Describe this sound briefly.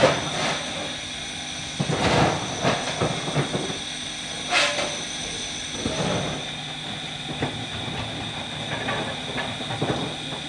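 Saxon IV K narrow-gauge steam locomotive standing in steam, hissing steadily with irregular louder blasts of escaping steam.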